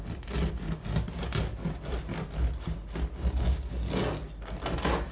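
A bread knife sawing through the crisp crust of a freshly baked no-knead loaf on a wooden board: a rapid run of crackles and scrapes, with one louder crack about five seconds in as the cut goes through, then it stops.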